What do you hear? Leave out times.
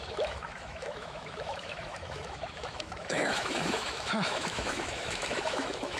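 Shallow creek water running steadily over a riffle.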